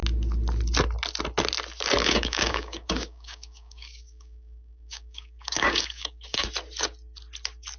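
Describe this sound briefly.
Hands working glossy slime and soft clay: squeezing clay from a plastic piping bag and stretching and pressing the sticky slime. It gives clusters of crackling and sharp clicks, with quiet stretches between them.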